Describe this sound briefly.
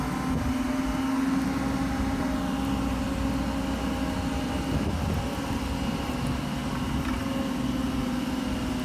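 Mobile truck crane's diesel engine running steadily as it hoists a heavy load.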